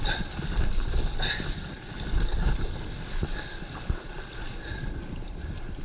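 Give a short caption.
Water rushing and splashing around a stand-up paddleboard as it is paddled onto and rides a breaking wave, with heavy wind buffeting on the board-mounted camera's microphone.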